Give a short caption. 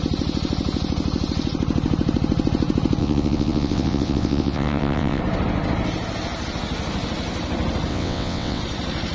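Homemade circular sawmill ripping a log of jowar wood. The blade and its drive run steadily.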